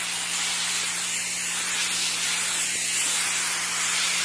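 Steady hiss of a fine herbicide mist from the adjustable nozzle of a homemade battery-powered electric sprayer, with both of its pump motors running. A steady low hum lies under the spray.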